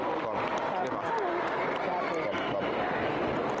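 Babble of many spectators talking at once in a football stadium stand, a steady mass of overlapping voices with no single clear speaker.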